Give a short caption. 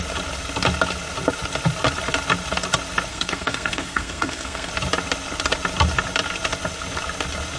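Dry leaf litter rustling and crackling in many small irregular clicks as Japanese raccoon dogs root and forage through it.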